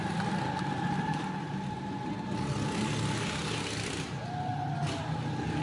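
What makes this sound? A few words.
motorcycle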